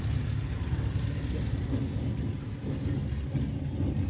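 Tractor diesel engine idling steadily, a low even rumble.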